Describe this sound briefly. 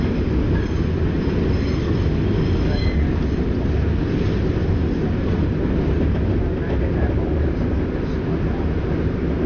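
New York City subway train (the 5 express) running at speed, a steady loud rumble of wheels on track heard from inside the car.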